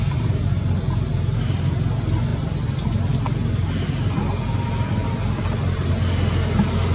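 Steady outdoor background noise: a constant low hum under an even high hiss, with a few faint clicks about two and a half to three and a half seconds in.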